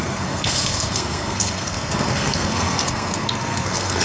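Egg-battered radish slices shallow-frying in oil: a steady sizzle with a few scattered pops and crackles, over a low steady hum.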